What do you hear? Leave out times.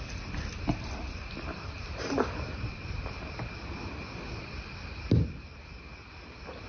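Close-miked eating of mutton curry and rice: scattered short wet mouth and chewing sounds.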